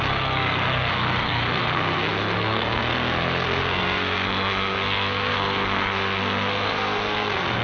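Ducati 1098's L-twin engine running hard on track, heard from a camera on the instrument cluster over a steady rush of noise. The revs fall over the first two seconds, climb steadily through the corner, then drop sharply near the end as it shifts up.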